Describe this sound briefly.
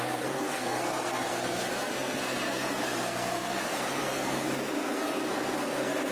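Harvester engine running steadily.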